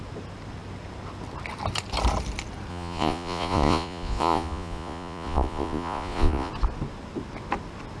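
A small hooked bass splashing at the water's surface as it is reeled in, then a few sharp thumps as it flops on the boat deck and is handled.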